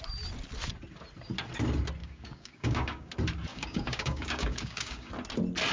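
Two heavy thumps about one and a half and two and a half seconds in, then rattling chain leads, clicks and scraping as hounds are handled on a pickup's tailgate. A bird chirps faintly in the background.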